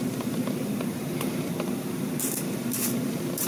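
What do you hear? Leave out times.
Brass hand-held pencil sharpener shaving the wood of a pencil as it is turned.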